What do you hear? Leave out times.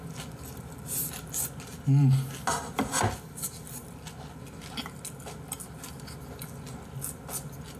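Close-miked eating sounds: a steady run of short sharp clicks and wet smacks from chewing and chopsticks as braised mackerel, radish and rice are eaten.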